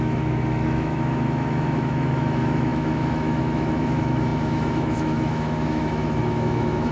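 Speedboat engine running steadily under way, heard from on board with the rush of water past the hull.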